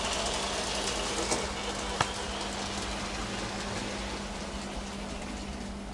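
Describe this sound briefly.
Graham Farish N gauge Stanier 8F model locomotive running with a long train of wagons: a steady running noise of the small motor and the wheels on the track, with a low steady hum.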